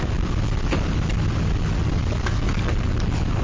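Loud, steady low rumble from a faulty microphone, with a few faint clicks.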